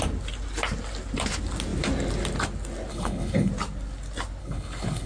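Scattered light clicks and taps at an irregular pace, a few each second, from small objects being handled.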